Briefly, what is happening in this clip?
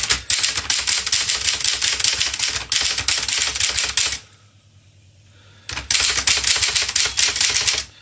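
1958 Adler Special manual typewriter being typed on quickly.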